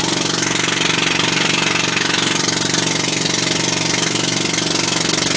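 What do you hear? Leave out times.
Outrigger fishing boat's engine running at a steady speed while underway, an even, unchanging drone.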